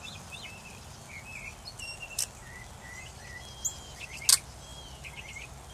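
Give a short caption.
Large flock of migrating blackbirds calling, a continual scatter of short chirps and chuck notes. A few sharp clicks stand out.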